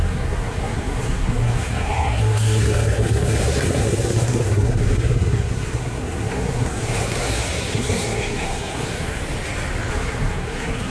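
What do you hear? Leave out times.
City street traffic.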